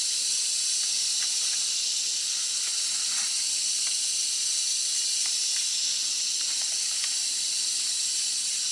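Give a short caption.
Steady high-pitched chorus of insects, with a few light clicks and rustles of bamboo strips being woven by hand.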